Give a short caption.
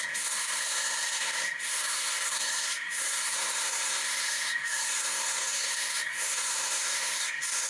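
Wood lathe running while a gouge cuts into a spinning wood blank: a steady hiss of tool on wood and flying shavings over the even hum of the lathe.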